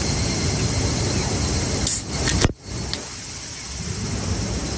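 A can of Sapporo Black Label beer cracked open about two seconds in: a sharp hissing pop of released carbonation, then a couple of sharp clicks from the pull tab, over a steady outdoor background.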